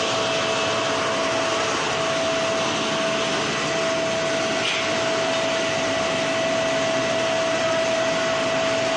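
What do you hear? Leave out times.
Cupola furnace's air-blast blower running on blast: a loud, steady whine over a rushing hiss of air.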